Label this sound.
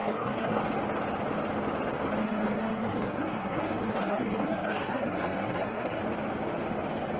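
diesel locomotive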